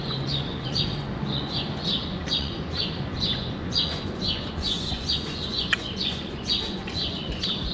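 A small bird chirping over and over, about two short chirps a second, with a single sharp click about five and a half seconds in.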